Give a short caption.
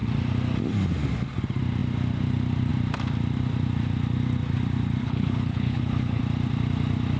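Yamaha motorcycle engine running at low speed with a steady note.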